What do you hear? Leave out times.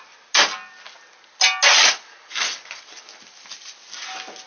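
A long-handled tool scraping and dragging across a dirt floor in irregular strokes.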